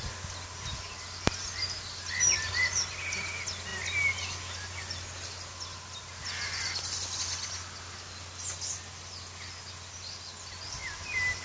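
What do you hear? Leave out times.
Birds chirping and calling on and off over a low steady rumble.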